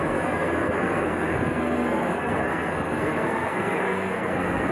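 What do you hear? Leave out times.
Street go-kart engine running steadily with road noise while driving.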